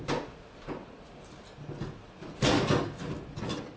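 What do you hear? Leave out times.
A plastic trim pry tool levering a plastic tailgate handle bezel off the tailgate: a string of sharp clicks and scrapes.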